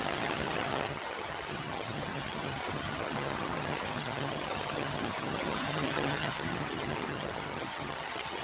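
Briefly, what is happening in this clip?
Small rocky mountain stream rushing over stones and little cascades: a steady splashing, gurgling water noise.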